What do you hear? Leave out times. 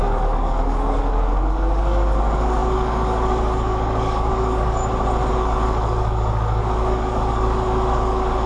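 MTZ-82 tractor's four-cylinder diesel engine running steadily under load, pulling a disc harrow, heard from inside the cab.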